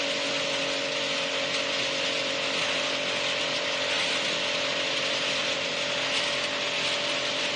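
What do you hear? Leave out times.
Challenger ultralight's liquid-cooled engine and pusher propeller running steadily at taxi power, holding an even pitch with no change in speed.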